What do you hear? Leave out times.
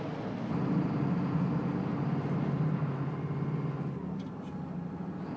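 A motor yacht's engine running with a steady drone.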